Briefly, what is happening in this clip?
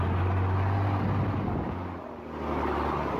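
Mercedes-Benz Unimog's diesel engine running steadily under load, a low hum under loud rushing and churning water as the truck wades through.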